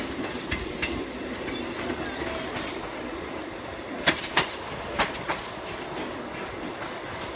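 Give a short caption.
Passenger train running, heard from on board: a steady rumble with scattered clicks of the wheels over the rails.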